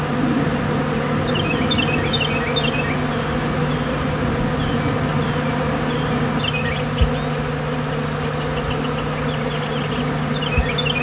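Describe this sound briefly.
Honey bees buzzing steadily as they forage for pollen on corn tassels. Runs of short, high chirps come several times over the buzz, along with a few soft low bumps.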